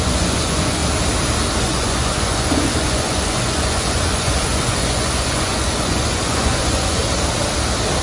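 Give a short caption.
Steady hiss of water spraying in a truck wash bay as a semi-truck is washed down.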